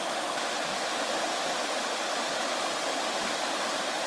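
A small river rushing steadily nearby: an even, unbroken wash of flowing water.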